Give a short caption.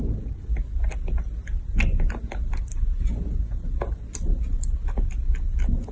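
Young rhesus macaque chewing a piece of bread, with irregular wet smacking and clicking of its mouth.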